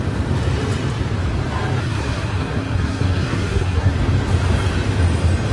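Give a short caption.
Double-stack container cars of a freight train rolling past close by: a steady rumble of steel wheels on rail, with occasional clicks of wheels over rail joints.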